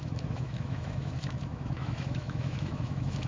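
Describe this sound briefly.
Boat engine running steadily at low speed, a constant low hum.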